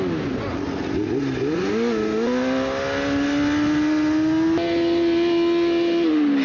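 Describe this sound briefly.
Sport bike engine running hard through curves.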